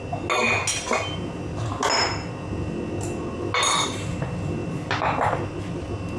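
Kitchen utensils and dishes clattering on a countertop as they are handled and set down: about six separate knocks and clinks, one of them near the middle with a short metallic ring.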